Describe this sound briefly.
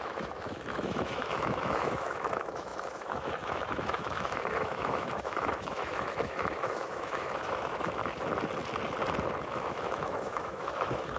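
Onewheel Pint X electric skateboard rolling along a gravel and wood-chip trail: steady rolling noise from the tyre on the loose surface.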